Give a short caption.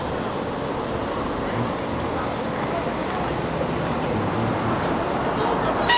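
Steady road and traffic noise heard from a moving bicycle.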